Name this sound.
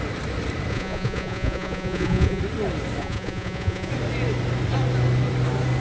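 truck engine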